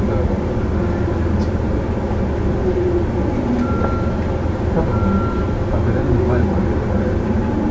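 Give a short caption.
Steady low rumble inside a JR 313 series electric train car, with passengers' voices faintly in the background.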